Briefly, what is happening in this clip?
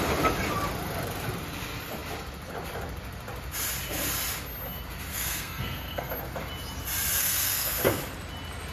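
Heavy MAN TGS truck's diesel engine working hard under load as it hauls a low-bed trailer carrying a crawler crane.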